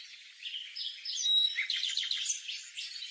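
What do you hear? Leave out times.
Several songbirds singing at once: a steady chorus of overlapping chirps, fast trills and short whistled notes, with brief lulls between phrases.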